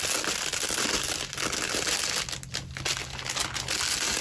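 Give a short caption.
Small plastic bags of diamond-painting drills crinkling as they are handled and sorted, a continuous crackle of many small clicks.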